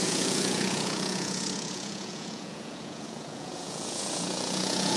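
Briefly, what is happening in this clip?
Go-kart engines buzzing as karts race past close by.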